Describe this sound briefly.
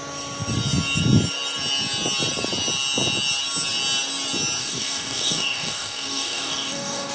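A woodworking power tool working on wood.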